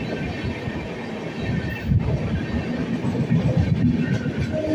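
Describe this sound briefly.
MEMU electric multiple-unit train running on the rails, a steady low rumble.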